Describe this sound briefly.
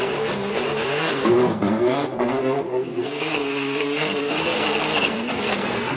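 Race car's engine revving up and down again and again as it drifts sideways up a mountain road, with tyres squealing. The sound changes abruptly a little past the two-thirds mark as the footage cuts.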